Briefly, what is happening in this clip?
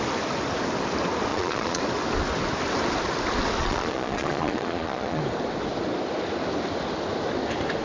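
Shallow rocky stream running over stones: a steady wash of rushing water.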